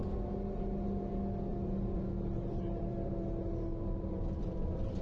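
MAZ-105 articulated city bus heard from inside the passenger cabin while driving at speed: a steady drone of engine, drivetrain and road noise, with a whine that slowly falls in pitch.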